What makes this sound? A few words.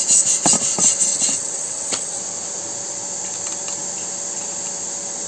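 arc welding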